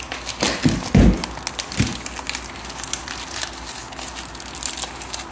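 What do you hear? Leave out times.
A thin clear plastic bag crinkling and rustling as a cordless reciprocating saw is worked out of it.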